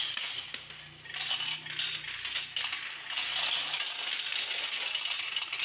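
Small marbles rolling and clattering down the chutes and spirals of a plastic marble run: a steady rattle of many quick clicks that dips briefly about half a second in.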